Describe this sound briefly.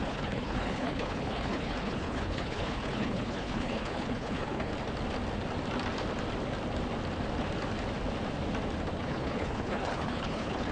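Heavy rain with wind heard from indoors, countless raindrops hitting the windows.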